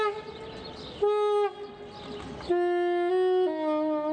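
Soprano saxophone playing slow, separate notes. The first two bend down slightly as they start, then come a few lower held notes, the last one long and wavering.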